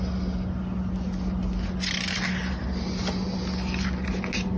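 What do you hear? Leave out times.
Paper pages of a folded dummy book rustling and sliding on a tabletop as they are unfolded and pressed flat.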